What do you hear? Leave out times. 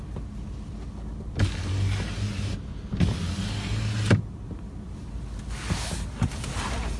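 Power sliding rear window of a Ford F-150 crew cab.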